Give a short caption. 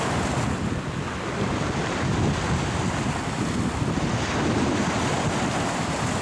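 Black Sea surf washing over boulders and pebbles.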